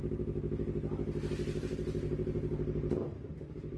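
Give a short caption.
Yamaha MT-03's parallel-twin engine idling steadily through a new straight-through exhaust header with no pre-chamber.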